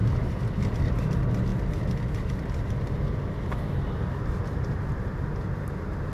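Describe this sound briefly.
Steady engine and tyre noise heard inside a moving car's cabin on a highway.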